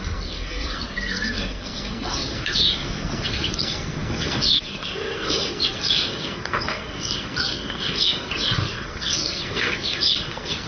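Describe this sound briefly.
Small birds chirping in short, repeated high calls throughout.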